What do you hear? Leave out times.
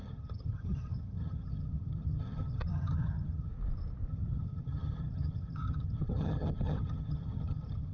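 Steady low wind rumble on the microphone.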